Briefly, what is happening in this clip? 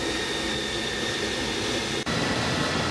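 Avro Vulcan's Rolls-Royce Olympus turbojets running at high power during ground runs: a loud, steady jet rush with high whining tones over it. The tones shift abruptly a few times.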